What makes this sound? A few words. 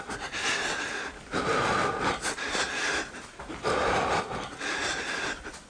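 breathing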